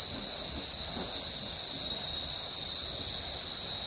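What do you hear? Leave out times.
A steady, high-pitched insect chorus hums on without a break, with faint soft scuffs now and then underneath.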